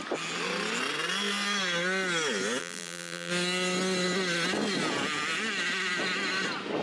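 Dirt bike engine revving hard as it is ridden across a dirt field, its pitch dipping sharply about two and a half seconds in, then climbing back and holding high before it eases off near the end.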